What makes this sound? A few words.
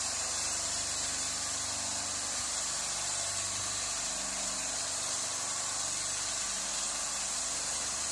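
CNC machine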